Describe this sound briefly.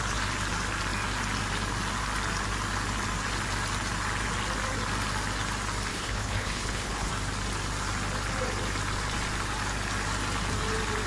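Catfish and cauliflower curry simmering in a pan: a steady bubbling.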